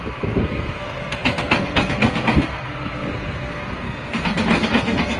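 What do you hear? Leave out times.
Diesel tractor engines running steadily beside a tractor-drawn feed mixer wagon while a Massey Ferguson's front loader tips feed into the mixer. About six bursts of rattling noise come through.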